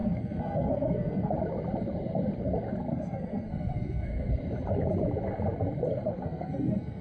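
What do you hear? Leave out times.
Underwater arc welding arc burning without a break, heard through the water as an irregular, gurgling noise.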